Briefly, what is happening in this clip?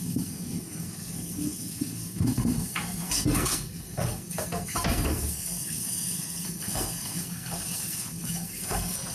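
Kitchen clatter of dishes and items being knocked and set down, over a steady rush of running tap water.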